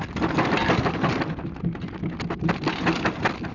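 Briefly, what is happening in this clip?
Loud crackling noise from a badly deteriorated 16mm magnetic film soundtrack, dense and irregular.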